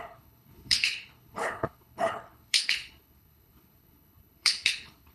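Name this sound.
dog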